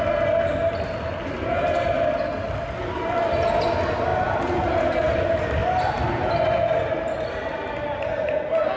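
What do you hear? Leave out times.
A basketball being dribbled on a hardwood gym floor, with short repeated bounces, over the voices of players and spectators in the gym.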